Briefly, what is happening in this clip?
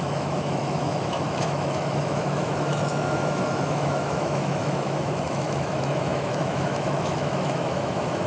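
Steady cabin noise of a Boeing 747-400 from a window seat by the wing: the hum of its GE CF6-80C2 turbofans mixed with the rush of air over the fuselage, as the jet descends toward landing.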